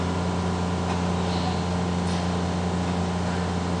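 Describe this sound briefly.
Steady low mechanical hum of background machinery.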